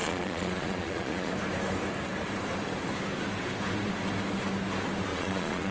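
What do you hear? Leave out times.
Freight train cars (boxcars, tank cars, covered flatcars) rolling past on steel rails, a steady rumble of wheels on track. High-pitched wheel squeals come and go.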